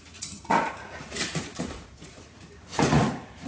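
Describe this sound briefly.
Cardboard, paper and bubble-wrap packing rustling and crinkling as wrapped espresso machine parts are lifted out of a box, with scattered knocks and clinks of the parts.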